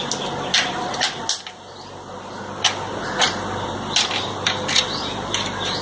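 Scattered light metallic clicks and taps as a drill bit and small steel spanner are handled at the collet of a mini rotary grinder, fitting and tightening the bit. The clicks come irregularly, about ten in all, over a faint steady hum.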